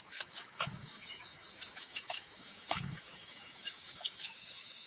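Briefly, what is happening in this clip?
Insects chirring steadily in one high band, with scattered light clicks and taps from hands and a trowel working the cement pot.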